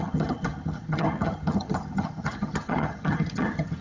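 A hand screwdriver tightening small screws on a Suzuki LT185 carburetor, giving a run of irregular clicks and taps of varying strength.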